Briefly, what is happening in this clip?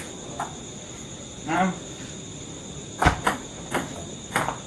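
Table tennis ball clicking sharply and irregularly off paddles and table during play, with crickets trilling steadily behind.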